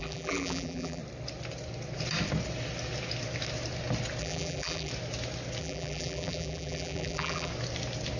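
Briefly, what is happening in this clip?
Panko-breaded chicken cutlets sizzling steadily as they pan-fry in shallow avocado oil in a skillet. A few sharp clicks of metal tongs against the pan are heard along the way.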